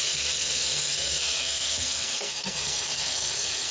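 Onion-tomato masala paste sizzling in hot oil in a steel kadhai just after being poured in, the hiss steady and slowly dying down. One short knock about two and a half seconds in.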